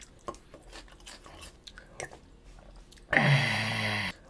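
Close-miked chewing of food, with small soft crunches. About three seconds in, a loud, low-pitched vocal sound lasting about a second, its pitch falling slightly.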